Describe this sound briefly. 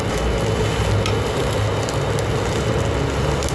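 Buttered bread frying in a small rectangular pan, sizzling and crackling.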